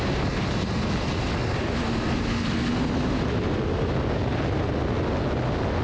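2024 BMW S1000RR inline-four engine running through an SC Project slip-on exhaust, a loud steady exhaust note with a rapid low pulse.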